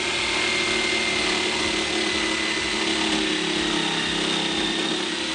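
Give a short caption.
Corded electric jigsaw sawing through a wooden worktop, its motor running with a steady whine while the blade cuts out the opening for a cooking hob.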